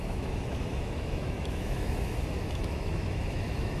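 Steady rumbling wind and road noise on the microphone of an action camera carried on a moving bicycle.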